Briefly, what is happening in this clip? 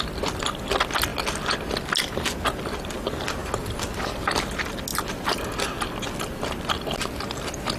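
Close-miked chewing of aged raw yellowtail amberjack sashimi: a steady run of small wet mouth clicks and snaps.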